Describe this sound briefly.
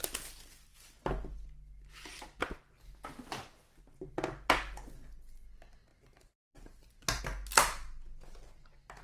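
Plastic wrap crinkling and tearing as a sealed trading-card box is unwrapped and handled, in a run of separate rustles.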